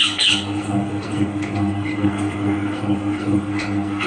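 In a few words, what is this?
parakeet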